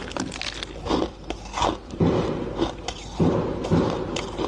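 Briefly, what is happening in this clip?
A person biting and chewing a slab of crunchy coloured ice.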